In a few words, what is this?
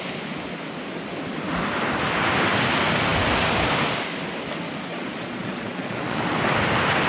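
waves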